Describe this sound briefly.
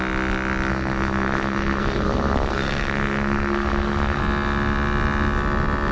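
Big-bore Honda Grom's single-cylinder four-stroke engine running steadily under way.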